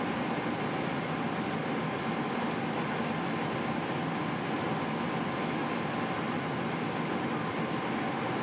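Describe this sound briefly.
Boeing 777-300ER cabin noise in cruise: a steady, even rush of air and engine noise with two faint steady tones running through it.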